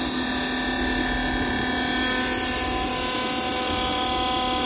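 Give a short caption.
Amplified noise from an experimental live sound performance with objects.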